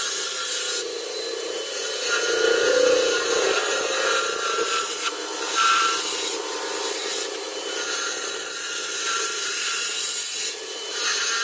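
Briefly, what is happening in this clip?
Turning gouge cutting into a spinning figured walnut bowl blank on a wood lathe: a rough, hissing scrape as shavings peel off.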